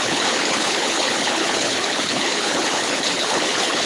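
Heavy rain pouring down onto pavement, a steady even hiss.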